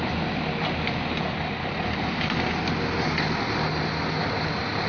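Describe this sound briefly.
Vehicle engines running.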